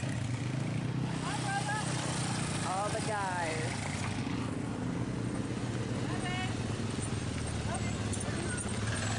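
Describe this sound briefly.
Quad (ATV) engines, among them a Polaris sport quad, running steadily at low speed.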